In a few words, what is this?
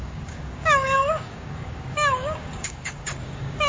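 kitten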